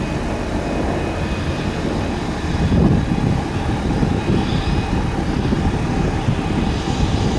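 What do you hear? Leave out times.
Wind rumbling and gusting on the microphone.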